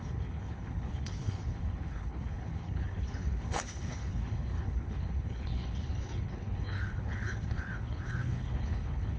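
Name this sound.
golf club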